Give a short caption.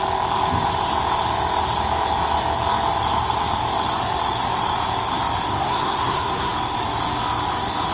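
Corded electric pet clippers buzzing steadily as they shave through a Persian cat's long fur.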